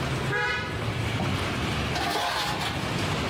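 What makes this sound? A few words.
traffic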